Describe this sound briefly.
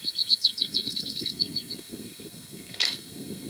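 A single shot from a 40 lb Toelke Whip longbow.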